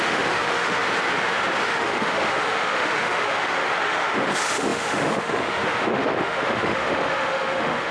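Loram rail grinder train grinding the rail: a loud, steady grinding hiss, with a few louder surges about halfway through.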